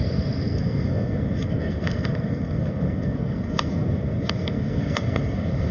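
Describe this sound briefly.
A knife slicing a mushroom on a plastic cutting board.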